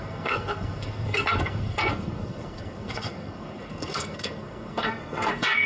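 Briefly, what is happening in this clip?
Metal Eley wall-mount hose reel clinking and knocking as its drum is fitted onto the wall bracket: about a dozen sharp metal clinks.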